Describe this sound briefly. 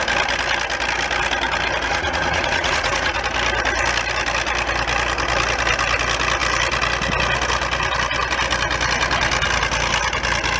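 International Harvester TD-18 crawler's diesel engine running steadily as it pulls a train of freighting sleighs. The owner says the engine has diesel injector problems.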